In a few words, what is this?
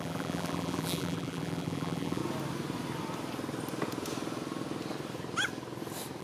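motor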